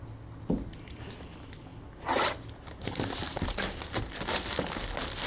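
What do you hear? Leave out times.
Sealed trading-card hobby box being unwrapped.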